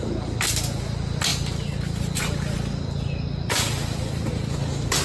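A hand tool being swung and striking something: about five sharp blows, roughly a second apart, over a steady low hum.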